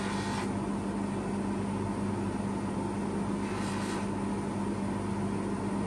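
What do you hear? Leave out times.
Bench polishing motor running steadily with a low hum, its mop spinning. About eight short hissing rubs stand out as a watch case is touched against the spinning mop to polish it.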